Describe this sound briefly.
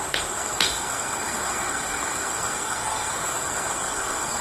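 Wooden baton striking the spine of a knife to split kindling.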